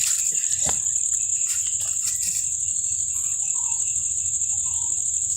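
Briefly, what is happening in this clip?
Steady high-pitched drone of insects, crickets or cicadas.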